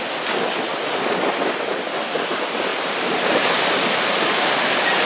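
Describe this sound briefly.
Ocean surf breaking and washing up the beach in a steady rush, with wind buffeting the microphone.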